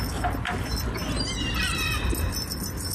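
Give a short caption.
Small bell on a feather cat wand toy jingling in short, light shakes as the toy is waved, over a low steady outdoor background hum.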